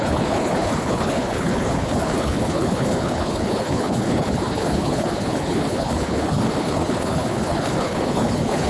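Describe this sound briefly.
A river running over rocks and shallow rapids.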